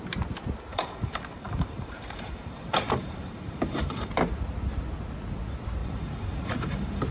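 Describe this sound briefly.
Sharp plastic clicks and knocks, about five of them at uneven intervals, as the air filter cover and filter are unclipped and lifted off a STIHL FS250 brush cutter.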